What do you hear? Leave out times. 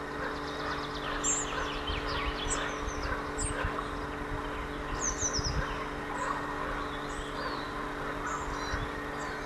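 Outdoor bird ambience.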